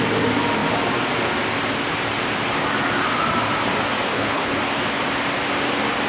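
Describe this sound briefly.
Steady, even hiss of background room noise, with faint indistinct sounds now and then and no clear events.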